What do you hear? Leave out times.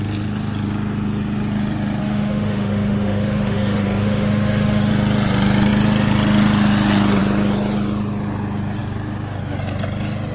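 Walk-behind petrol lawn mower engine running steadily while cutting grass.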